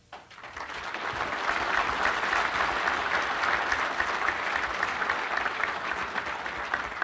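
Audience applauding, starting about half a second in, swelling quickly and dying away near the end.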